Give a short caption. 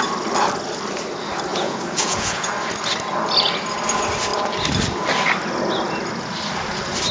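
A dog whimpering and whining in short high sounds.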